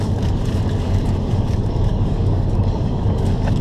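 Steady road and engine noise inside a moving car's cabin at highway speed, a constant low rumble.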